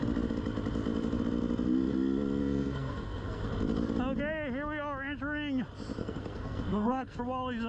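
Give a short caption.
KTM 300 two-stroke enduro bike engine running under way on a trail, the throttle blipped open and shut.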